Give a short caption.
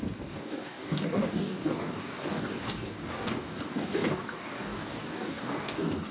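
Wind buffeting the microphone and water rushing along the hull of a small fishing boat, with its outboard motor running, in uneven gusts.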